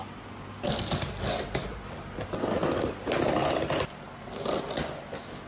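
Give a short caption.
A cardboard parcel being handled and cut open with a box cutter on a wooden table, in several bursts of knocks, scraping and crinkling packaging.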